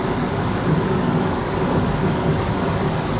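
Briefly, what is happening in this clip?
Car driving at motorway speed, heard from inside the cabin: a steady rush of road and tyre noise with a low engine hum.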